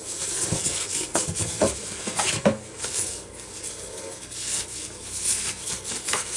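Rustling and crinkling of a white packing sheet as it is lifted out of an air fryer basket and unwrapped from the crisper plate, with a few light knocks of the plate against the basket in the first three seconds.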